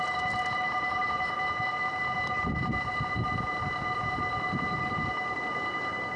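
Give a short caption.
Dutch level-crossing warning bell ringing steadily as the half-barriers come down, signalling an approaching train.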